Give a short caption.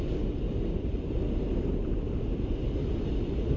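Steady rush of airflow buffeting the microphone on a hang glider in flight: a loud, even, low noise with no engine note in it.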